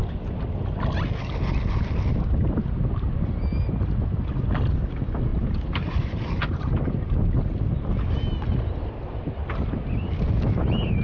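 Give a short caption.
Wind buffeting the microphone on a small boat at sea: a steady low rumble.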